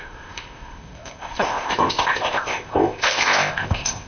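Water being drunk from a plastic bottle: a run of quiet gulps and sloshes, starting about one and a half seconds in.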